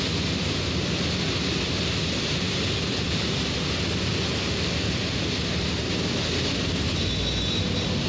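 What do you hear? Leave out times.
SeaStreak high-speed ferry's waterjet drives running at speed.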